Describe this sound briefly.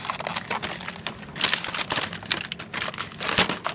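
Printed sublimation transfer paper and film crinkling and rustling in irregular crackles as gloved hands peel them off heat-pressed phone cases and crumple them, over a low steady hum.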